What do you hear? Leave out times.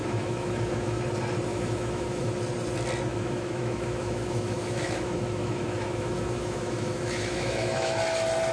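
Wood lathe motor humming steadily while sandpaper is held against the spinning wooden pen blank, making a continuous rubbing rasp that swells and eases in places.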